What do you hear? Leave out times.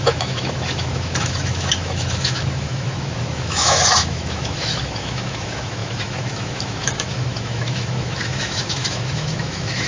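Close-up eating of cup ramen: a few short slurps of noodles and faint chewing, with occasional clicks of metal chopsticks and spoon against the bowl, over a low steady hum.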